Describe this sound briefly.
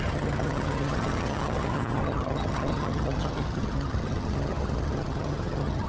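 City street traffic.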